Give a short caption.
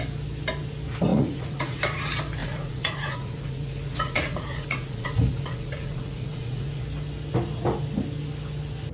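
A metal spoon stirring thick tomato sauce in a stainless steel pot, scraping and clinking against the pot, over a steady sizzling hiss of the sauce cooking on the stove.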